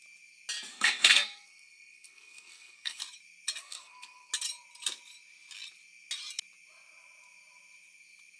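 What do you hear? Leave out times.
Metal ladle and stainless-steel lid clanking against a stainless pot of boiling seafood.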